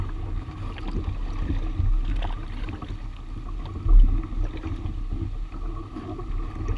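Kayak paddle strokes through water thick with lily pads: splashing, dripping and the blade dragging through the leaves, with water moving against the hull. There are low knocks throughout and one heavier thump about four seconds in.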